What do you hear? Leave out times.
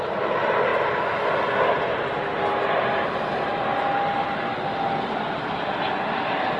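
Virgin Atlantic Boeing 747-400 on final approach passing low overhead.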